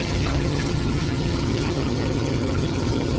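A wok of long beans and pork in liquid sizzling and bubbling over a fire-burning stove: a steady hiss with a constant low hum underneath and a few faint clicks.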